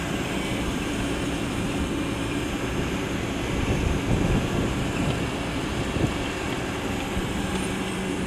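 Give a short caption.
Asphalt paving machinery running steadily: the paver's diesel engine and hydraulics hum.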